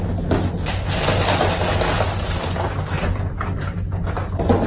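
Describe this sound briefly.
A thin plastic carrier bag and foil snack packets crinkling and rustling as they are handled and pushed around, with many short sharp crackles.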